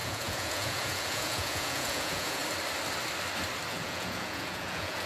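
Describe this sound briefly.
Lionel model trains running around the layout track: a steady whir of the motors with the rumble and clatter of wheels on the rails.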